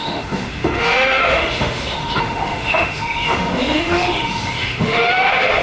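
Goats bleating in a shed: two long, wavering bleats, one about a second in and one near the end, with fainter calls between.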